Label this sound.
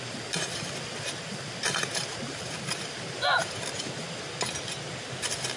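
hoe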